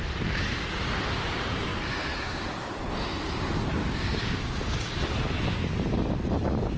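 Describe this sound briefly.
Wind buffeting the microphone in a steady low rumble, with the wash of surf breaking on the shore beneath it.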